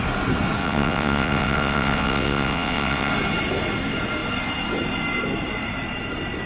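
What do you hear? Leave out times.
Casablanca Alstom Citadis tram rolling slowly alongside the platform as it pulls into the stop.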